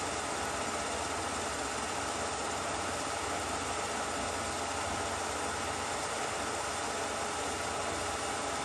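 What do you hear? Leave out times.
Kearney & Trecker milling machine running, its 3.5-inch high-speed steel shell mill cutting a cope in tubing under power feed.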